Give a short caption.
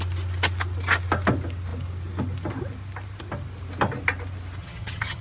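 A few light metallic clinks and knocks at irregular intervals, about eight of them, over a steady low hum, as metal parts are handled by hand around the engine.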